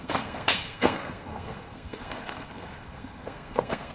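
Footsteps of a hiker walking on the sandy slot-canyon floor: three short crunching steps in the first second, then only faint scuffs.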